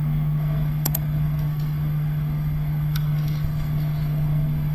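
Steady low electrical hum from the recording setup, with a few sharp computer mouse clicks, the clearest about a second in and another around three seconds.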